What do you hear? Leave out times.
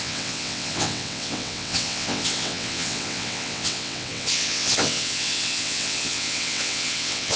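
Kitchen towel roll bundle packing machine running: a steady hiss with frequent irregular clacks and knocks from its mechanism.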